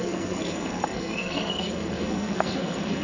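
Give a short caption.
Insects trilling steadily at a high pitch in a tropical highland garden.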